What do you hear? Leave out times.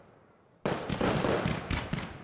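Professional aerial firework shells bursting in quick succession.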